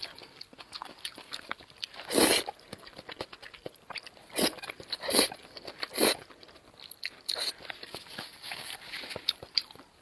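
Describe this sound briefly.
Close-miked eating of hot dry noodles with blistered green peppers: steady chewing and biting with irregular sharp mouth sounds, several of them much louder than the rest.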